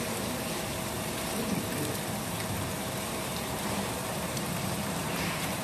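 Meat sizzling on a tabletop grill pan, a steady crackling hiss, over a constant hum.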